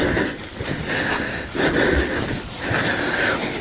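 A hiker's heavy breathing close to the microphone while walking uphill, about four breaths in a few seconds.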